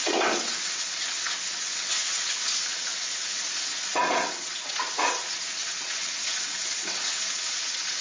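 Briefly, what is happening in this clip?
Two flour-coated torpedo scad (chencaru) halves frying in hot oil in a pan.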